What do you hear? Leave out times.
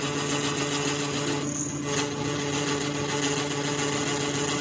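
A machine tool's electric motor running steadily with an even hum and a noisy cutting layer over it.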